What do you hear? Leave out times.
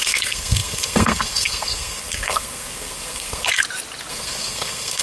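Hands groping through a shallow, muddy puddle: scattered short splashes and squelches of water and mud.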